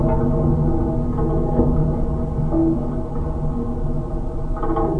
Geophone recording of wind/cinetic sculpture on Christ King Hill